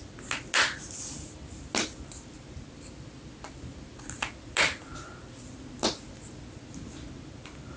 Sound effects > Objects / House appliances
OBJWrite-Samsung Galaxy Smartphone Dry Erase Marker, Cap Top, Open, Close Nicholas Judy TDC
A dry erase marker cap top opening and closing.